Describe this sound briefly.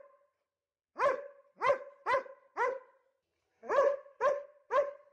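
Border collie barking in short runs of two to four sharp barks.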